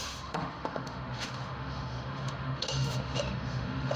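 Steel tyre levers clinking and scraping against a scooter's aluminium rim as the rim is prised out of the tyre: a handful of sharp metallic clicks, the loudest about half a second in and again near three seconds. A short spray hiss at the very start, and a low steady hum underneath that grows toward the end.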